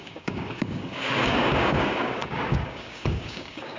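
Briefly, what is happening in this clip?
Vinyl composite trim board being fitted into a window jamb: a string of sharp knocks and taps as it is set and pressed into place.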